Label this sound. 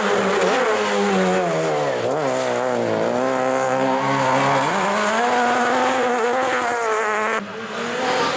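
rally car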